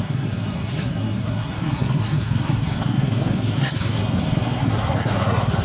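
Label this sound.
engine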